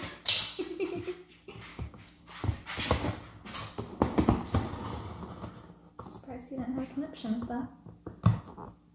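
A knife blade cutting through the packing tape and cardboard of a shipping box, in a series of short scraping strokes and knocks against the box.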